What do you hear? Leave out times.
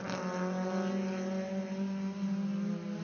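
Honda Civic hatchback race cars running at high revs as they pass along the circuit, engines holding a steady high note.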